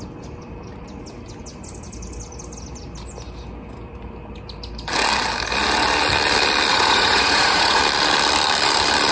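A knife cutting through a bluegill on a plastic cutting board, faint quick scraping strokes at about three a second. About four and a half seconds in, a loud steady rushing noise starts abruptly and covers them.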